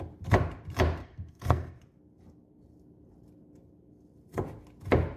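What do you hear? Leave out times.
Kitchen knife chopping red onion on a cutting board.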